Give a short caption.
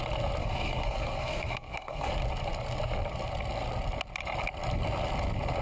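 Steady loud wind rumble and riding noise from a cyclocross bike ridden fast over grass, picked up by a GoPro Hero 1 in its housing; it dips briefly a few times.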